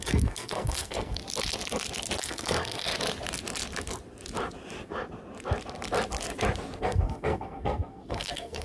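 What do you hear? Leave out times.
A pitbull-mix puppy chewing and mouthing a plush duck toy up close, panting, with the fabric rustling and crunching and irregular sharp knocks as the toy bumps about.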